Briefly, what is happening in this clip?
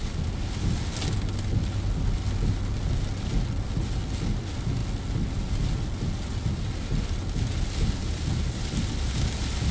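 Heavy rain pelting a moving car's windshield and roof over the low rumble of tyres on a wet road.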